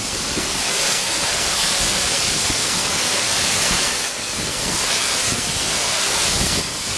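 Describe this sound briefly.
Heavy wind-driven rain pouring down in a thunderstorm, its hiss swelling and easing with the gusts, while strong wind buffets the microphone.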